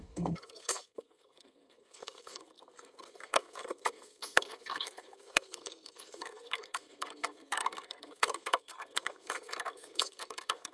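Brass compression nuts and olives of a full-bore isolation valve clicking and scraping as they are handled and threaded onto copper pipe by hand: a long run of light metallic ticks, some in quick clusters.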